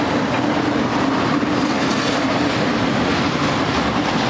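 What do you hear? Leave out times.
BNSF intermodal freight train passing close by.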